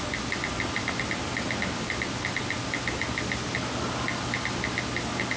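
iPhone keyboard clicks as a text message is typed: a quick, uneven run of faint, high, crisp ticks, about five a second, with a short pause near three and a half seconds in. A faint low hum sits underneath.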